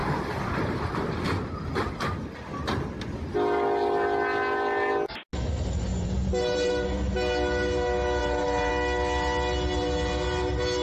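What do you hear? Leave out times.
Train horn sounding over the rumble of a train.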